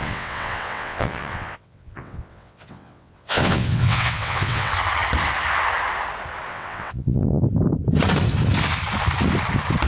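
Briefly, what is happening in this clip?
ZU-23 23 mm anti-aircraft autocannon firing three bursts of rapid fire. Each burst starts and cuts off abruptly, and the last one has the sharpest separate shots.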